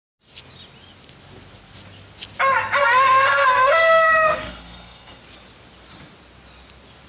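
A rooster crows once, a single call of about two seconds that steps down in pitch near its end, over a steady high-pitched insect whine.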